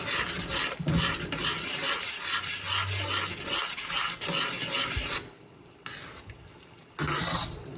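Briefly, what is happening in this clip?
A spatula stirring and scraping round a steel wok of simmering vegetable Manchurian gravy in quick, regular strokes.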